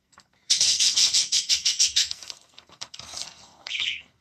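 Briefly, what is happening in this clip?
An agitated budgerigar fluttering and flapping its wings in two long bouts of rapid beats.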